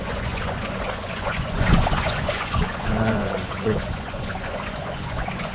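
Steady trickle of water pouring into a tarpaulin fish pond. Nile tilapia splash at the surface now and then as they snap up feed pellets.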